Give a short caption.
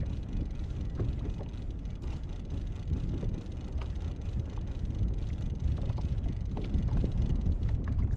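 Strong wind buffeting the microphone with a steady low rumble, with waves slapping and splashing against a kayak on a rough sea.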